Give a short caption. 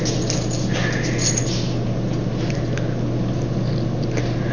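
Small dog's claws clicking on a tile floor as it goes after its toy. A few short, faint, high dog whines follow, over a steady low hum.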